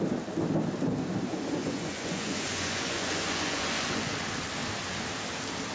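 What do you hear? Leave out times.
Heavy downpour of rain, steady throughout.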